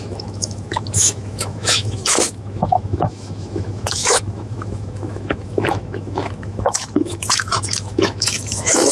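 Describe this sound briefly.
Close-miked eating sounds: a person chewing and biting into sauce-glazed pork on the bone, in irregular short bites and chews with a few longer ones.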